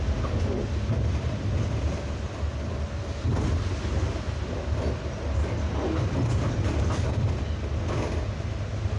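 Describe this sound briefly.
Interior of a moving bus.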